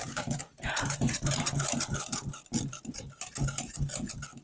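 Wire whisk clicking and scraping against a glass bowl as it beats a thick quark and yogurt cream, in short runs of quick ticks with brief pauses.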